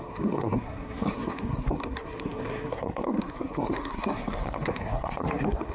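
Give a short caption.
Mountain bike riding fast down a leaf-covered dirt trail, heard from a camera on the rider: tyres rolling over dirt and dry leaves and the bike rattling with many quick knocks over bumps, with a steady low rumble.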